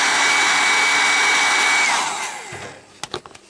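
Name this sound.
power tool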